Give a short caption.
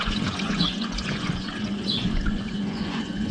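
Diesel fuel pouring steadily from a large plastic jug through a funnel into a UTB tractor's fuel tank.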